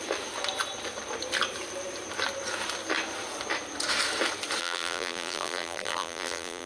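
Crunchy chewing of dry puffed rice (muri) mixed with crisp fried jhuri bhaja, with light crackling as fingers stir the puffed rice in a steel bowl. The sound is a stream of small crisp crunches, with one sharper crack about three seconds in.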